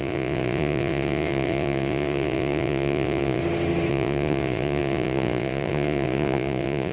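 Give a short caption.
A small boat's engine running steadily under way, a constant droning hum with a hiss of water and wind over it.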